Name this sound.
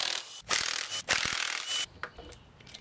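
impact wrench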